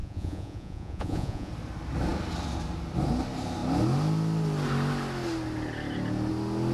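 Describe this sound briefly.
Chevrolet Corvette's 6.2-litre V8 heard from inside the cabin during a full-throttle pull.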